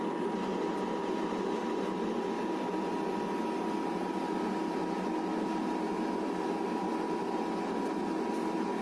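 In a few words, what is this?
paver engine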